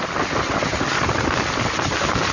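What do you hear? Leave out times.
Rough sea in a gale: waves breaking and surging against a rock-armour breakwater.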